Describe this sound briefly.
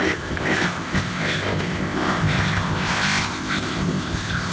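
Several motocross dirt bikes' engines revving and backing off as they race, their pitch rising and falling, with more than one engine heard at once.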